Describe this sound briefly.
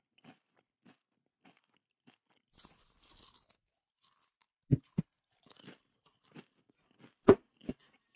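Chicken feet being chewed close to the microphone: scattered small crunches and sharp single cracks.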